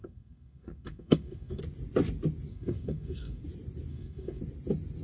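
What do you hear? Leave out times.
Screwdriver turning out screws from a Sanicompact macerator toilet's plastic housing.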